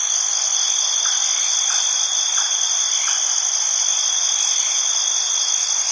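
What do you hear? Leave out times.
A dense chorus of crickets trilling steadily: several unbroken high-pitched layers sound together, with faint short chirps scattered here and there beneath them.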